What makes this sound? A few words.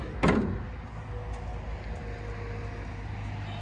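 car hood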